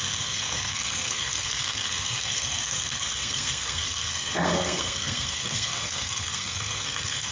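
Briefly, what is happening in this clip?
Chicken pieces sizzling in a frying pan, a steady hiss throughout.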